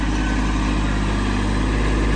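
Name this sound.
tractor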